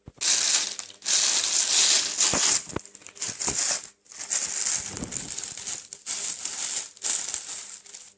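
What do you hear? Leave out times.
Thin plastic carrier bag crinkling and rustling as cats wriggle and paw inside it. It comes in bursts.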